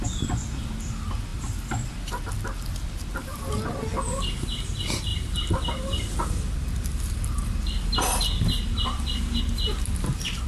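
Domestic chickens clucking faintly, with a bird's high, rapid series of repeated notes, about five a second, heard twice. A single sharp knock comes about eight seconds in.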